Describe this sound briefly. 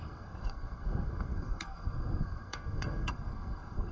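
Hammer striking a hand chisel on masonry.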